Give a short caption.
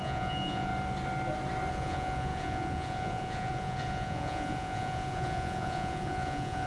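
Railway level-crossing warning alarm sounding steadily in a fixed multi-tone ring, over a low rumble.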